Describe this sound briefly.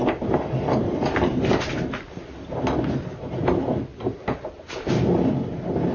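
Bench work on a Citroën DS rear engine mount in a vise.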